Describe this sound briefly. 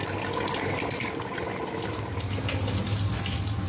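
Chicken and stockfish in their stock being poured from one metal pot into another: a steady splashing pour.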